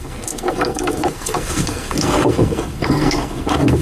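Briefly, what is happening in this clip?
A 1/4 inch BSP high-speed-steel die turned by hand in a die holder on a lathe, cutting a thread. Irregular metallic clicks, scrapes and knocks come as the holder is worked round with a bar.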